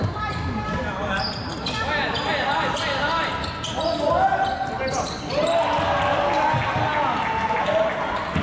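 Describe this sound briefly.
A basketball being bounced on a hardwood gym floor, with repeated sharp impacts, amid players' and spectators' voices, echoing in a large sports hall.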